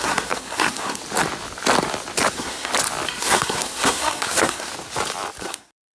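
Footsteps on a dry, leaf-strewn dirt forest track, walking at a steady pace of about two steps a second, cutting off suddenly near the end.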